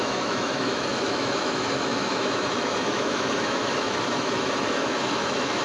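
Gas torch burner running with a steady hiss of the flame, heating a steel test piece to red heat for quenching.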